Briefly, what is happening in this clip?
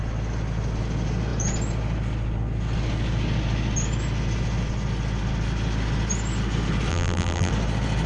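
Tractor engine driving a Jinma 8-inch PTO wood chipper, running steadily.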